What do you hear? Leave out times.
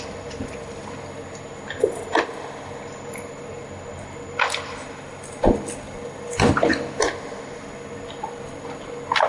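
Sparse small clicks and taps of a thin metal hand tool against a Macintosh SE/30 logic board as components are fitted.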